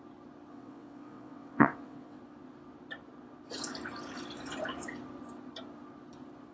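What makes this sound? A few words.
pouring liquid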